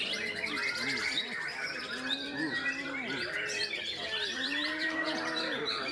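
Many caged songbirds singing at once, white-rumped shamas among them, in a dense run of quick whistled notes. Under them, a string of low, drawn-out rising-and-falling hoots.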